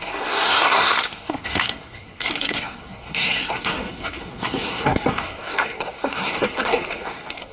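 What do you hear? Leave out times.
A wooden aviary door with a chicken-wire panel being unlatched and pushed open: irregular rattling and scraping with sharp clicks and knocks.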